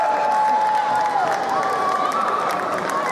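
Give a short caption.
Ice-rink crowd noise with some cheering and clapping.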